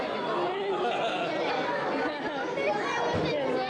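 Overlapping chatter of several voices in a large room, with no single clear speaker.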